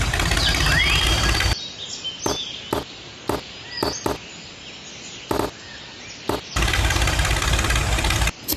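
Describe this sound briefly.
Small birds chirping over steady outdoor background noise.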